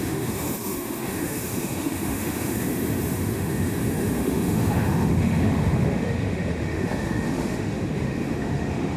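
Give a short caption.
A freight train's cars rolling past at close range: covered hoppers, gondolas and tank cars, their steel wheels making a steady, loud rumble on the rails.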